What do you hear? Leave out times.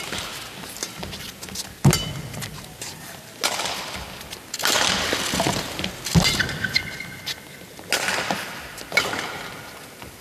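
Badminton rally.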